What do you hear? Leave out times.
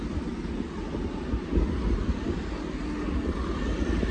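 Street traffic: motor scooters, cars and an auto-rickshaw passing in a steady drone of engines and tyres.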